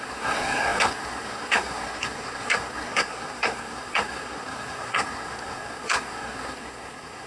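A cat gives one short meow about half a second in. Then come a string of sharp lip-smacking kisses on the cat, about nine of them, irregularly spaced over about five seconds.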